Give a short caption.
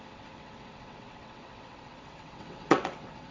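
Small hand tools being handled at a workbench.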